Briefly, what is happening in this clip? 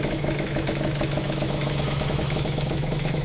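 Suzuki Satria two-stroke single-cylinder engine idling steadily through a CMS ABRT20 underbelly exhaust, with a fast, even pulse.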